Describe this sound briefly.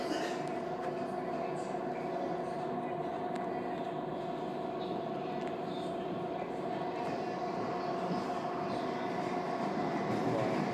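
Inside a moving CPTM Série 2000 electric multiple unit.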